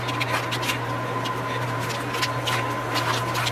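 Kitchen knife cutting raw chicken breast into bite-sized pieces on a plastic cutting board: a string of light, irregular clicks and taps as the blade meets the board, over a steady low hum.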